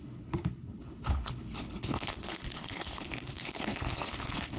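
A foil trading-card pack crinkling and tearing open by hand, starting about two seconds in and running on as dense crackling. Before it there are a few light handling clicks.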